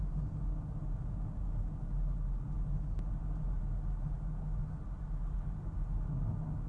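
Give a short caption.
Cabin noise of a 1996 Mercedes-Benz S420 on the move: its V8 engine and the tyres make a steady low rumble.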